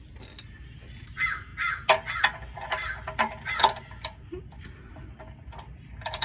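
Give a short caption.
Socket ratchet wrench clicking in short runs as the oil drain plug is screwed back into the engine's steel oil pan.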